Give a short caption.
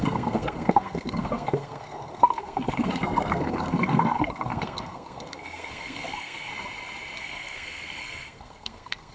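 Scuba diver breathing through a regulator underwater.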